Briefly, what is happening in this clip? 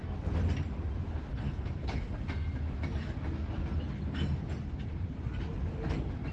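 Freight train of open-top gondola cars rolling past: a steady low rumble with irregular clanks and clicks of steel wheels over the rail joints.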